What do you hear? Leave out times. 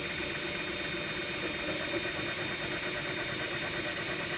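MakerBot Replicator 2 desktop 3D printer printing in PLA: its fan and stepper motors run steadily.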